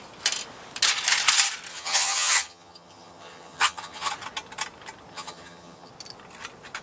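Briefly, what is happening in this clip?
Light metal clinks and clatters in irregular clusters.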